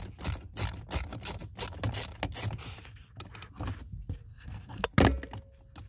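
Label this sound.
ratchet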